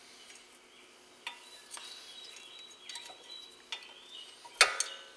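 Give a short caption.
Pad retaining pin and spring clip being worked into a Porsche 997 rear brake caliper: scattered light metallic clicks and taps.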